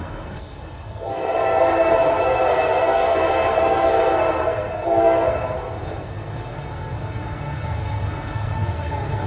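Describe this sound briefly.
CSX diesel freight locomotive horn.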